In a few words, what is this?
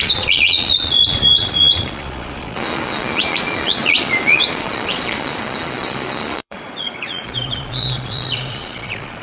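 songbird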